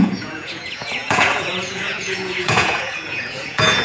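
Three sharp chops of a heavy butcher's cleaver striking through beef, spaced about a second apart.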